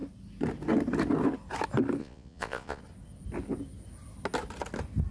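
Muddy plastic toy vehicles being handled in a shallow tray of muddy water: irregular splashes, knocks and clatters of hard plastic against the tray as the toys are picked up and moved.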